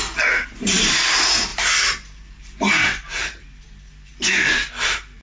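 A man breathing hard under exertion during heavy dumbbell shoulder presses: about four forceful breaths, with one long blowing exhale about a second in and shorter gasping ones after.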